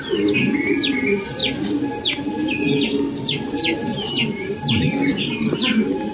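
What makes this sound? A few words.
bird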